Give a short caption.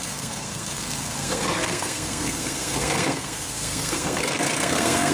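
Force/Chrysler-built 9.9 hp two-stroke twin outboard running in a water-filled test tank, its propeller churning the water into a steady splashing wash over the engine's low hum, with a newly installed water pump impeller.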